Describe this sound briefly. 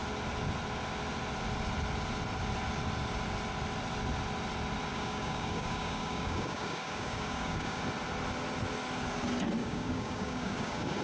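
Volvo EC380E L tracked excavator's 13-litre six-cylinder diesel engine running steadily while the arm and bucket work.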